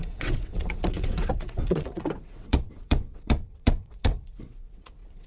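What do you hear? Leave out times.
Hand tools striking and prying at a wooden boat frame to work stubborn copper nails loose: a long run of sharp knocks and cracks of wood.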